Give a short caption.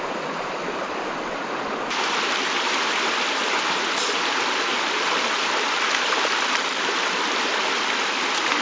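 Shallow mountain stream running steadily over stones and gravel, an even rushing babble of water.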